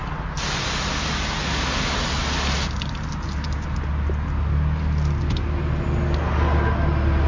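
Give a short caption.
Water spraying from a hose onto a car door panel in three rinsing bursts, each a steady hiss that starts and stops abruptly, with quieter washing sounds and a low hum between them.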